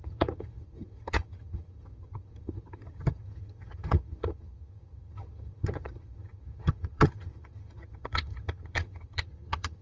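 Irregular sharp plastic clicks and ticks as a plastic pry tool works along the seam of a Huawei Mobile WiFi Pro 2 pocket router's plastic back cover.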